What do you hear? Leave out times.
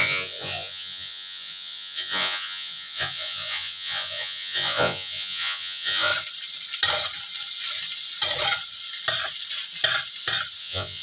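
Scrambled egg and sliced sausage sizzling in oil in a wok, with a spatula repeatedly stirring and scraping against the pan.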